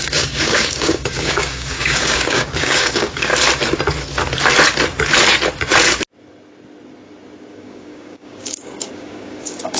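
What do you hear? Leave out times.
Hands kneading slime studded with crumpled aluminium foil: a long run of dense, rapid crinkling and crackling.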